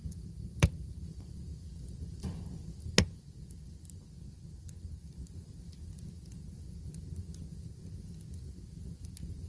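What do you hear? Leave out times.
Split logs burning in a stove's firebox.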